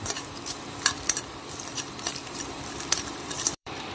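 Steel spoon stirring fox nuts (makhana) in a nonstick kadhai with a little ghee, giving scattered light clinks and scrapes as they are lightly roasted, over a steady low hum. The sound cuts out briefly near the end.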